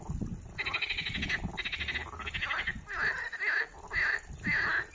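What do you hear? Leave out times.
Green frogs (European water frogs) croaking in a chorus, several calling over one another. The calls are trains of rapid pulses.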